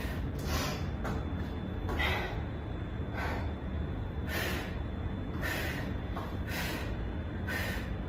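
A woman breathing hard from exertion during kettlebell lunges: short forceful breaths about once a second, one with each lunge.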